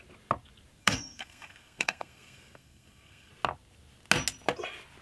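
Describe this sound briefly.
Claw hammer tapping the butt of a Phillips screwdriver to punch pilot holes in a dog house's metal wall panel: about a dozen sharp, irregularly spaced taps, some with a short high metallic ring.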